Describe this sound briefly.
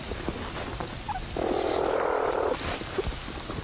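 Platypus mother and young in their nesting burrow, recorded by a microphone inside the burrow during suckling: scattered soft scratches and clicks, with three harsh, rasping sounds.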